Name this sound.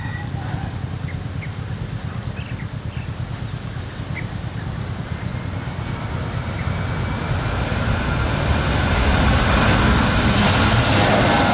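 jet airliner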